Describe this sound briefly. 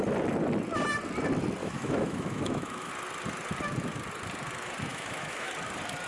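Loud, uneven rushing noise of wind buffeting the microphone as it moves along the road, with indistinct voices mixed in.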